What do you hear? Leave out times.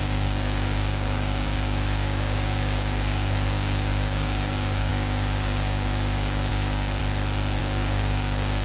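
Steady electrical mains hum with a layer of hiss from the recording chain; no other sound stands out.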